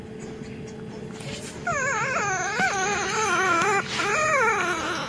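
Newborn whippet puppy whimpering: a wavering, squeaky cry starting about one and a half seconds in, then a shorter second cry that falls in pitch.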